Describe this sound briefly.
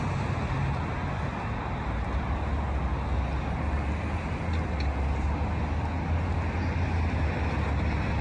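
Steady city road traffic: a continuous low rumble of passing cars that swells a little now and then as vehicles go by.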